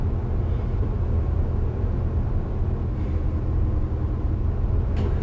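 Room tone: a steady low rumble of background noise, with no speech.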